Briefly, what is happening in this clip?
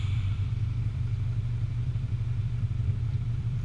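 Heavy truck tractor's diesel engine running steadily at low speed, a deep drone.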